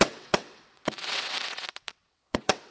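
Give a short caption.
Motor City Fireworks 'Panther Pride' firework cake firing shot after shot.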